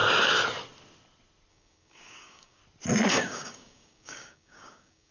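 A man's stifled laughter: short breathy bursts of air through the nose and mouth, the loudest about three seconds in, trailing off into faint breaths.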